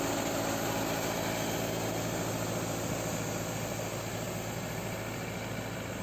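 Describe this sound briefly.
Engine of a ride-on road line-marking machine running steadily.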